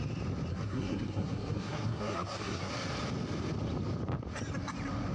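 Wind buffeting the phone's microphone at the open cab window of a moving pickup truck, over the steady rumble of the truck's road and engine noise.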